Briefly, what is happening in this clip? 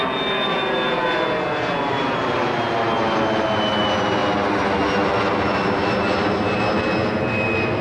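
Bombardier CRJ200's two rear-mounted General Electric CF34 turbofans as the jet passes overhead climbing out on departure.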